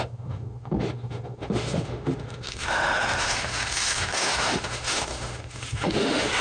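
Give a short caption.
Paper wrapping being handled and torn open: a few light clicks.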